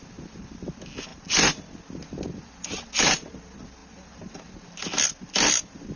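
Hand ratchet zipping in short strokes, four or five times, as it turns a bolt in the base of a Ford Ranger T7 common-rail high-pressure fuel pump while its third plunger is bolted in.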